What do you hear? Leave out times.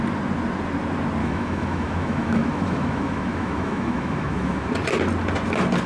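Plastic toy animals knocking against each other and the cardboard box as they are handled: a few sharp clicks.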